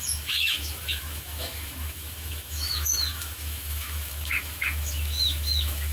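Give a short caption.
Small aviary birds calling: short, sharp chirps and call notes from several birds, scattered irregularly, over a steady low hum.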